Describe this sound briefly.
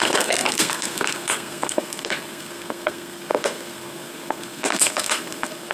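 Plastic bag of frozen cauliflower crinkling as it is handled and turned.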